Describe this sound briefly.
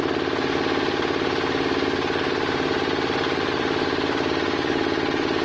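Organic-waste compost shredder running under load, belt-driven by a small engine with a steady, rapid knocking beat as it chops material.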